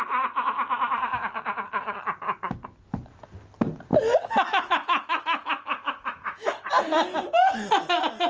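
Young men laughing hard in quick pulsing bursts. Partway through the laughter breaks off for about a second, with a couple of dull thumps, then starts again.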